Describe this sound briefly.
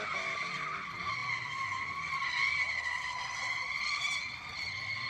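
Tyres squealing almost without a break as a Nissan S15 200SX drifts, its turbocharged SR20DET four-cylinder revving up and down underneath. The squeal cuts out briefly a few times as the car switches direction between corners.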